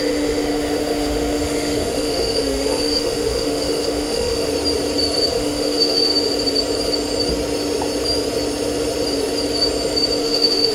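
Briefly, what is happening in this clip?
Radio-controlled scale Liebherr 954 excavator model at work, its electric motors giving a steady whine with a thin high tone that wavers in pitch as the machine moves.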